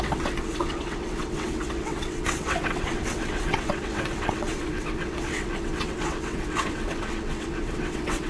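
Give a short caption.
A litter of newborn Brittany puppies snuffling and stirring, with many small quick clicks and rustles, over a steady low hum.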